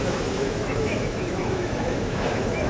Tours, France - Place Plumereau atmosphere
Very noisy ambiance of the place Plumereau, where bars are completely full everywhere. Happy people, happy students, local concert and noisy festive ambience on a saturday evening.